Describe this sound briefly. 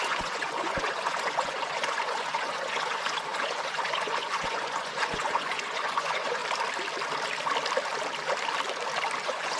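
Small, shallow rocky creek running over stones in a steady trickling babble, with a few faint low knocks here and there.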